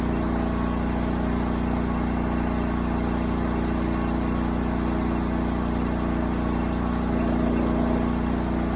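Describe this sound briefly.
Honda IGX800 V-twin engine on a trailer-mounted pressure washer running steadily under load while the surface cleaner sprays, with no dip or stumble in its note. The owner had the engine under test for bogging down under load, which it does not do here.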